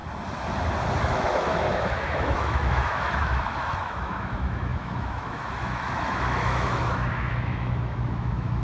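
Cars passing on a nearby road: tyre and engine noise swells up and fades twice, over a steady low rumble.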